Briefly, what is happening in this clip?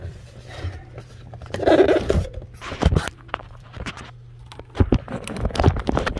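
Cardboard appliance box being handled and shifted about: irregular knocks, scrapes and rustling.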